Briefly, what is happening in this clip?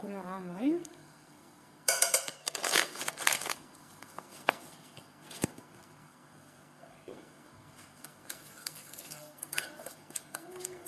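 Packet of crème pâtissière powder crinkling and rustling as it is opened and emptied into a stainless steel saucepan, in several bursts.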